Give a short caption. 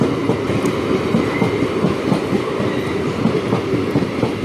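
Passenger train coaches rolling past at speed, wheels clattering over rail joints in a rapid, steady clickety-clack over a heavy rumble.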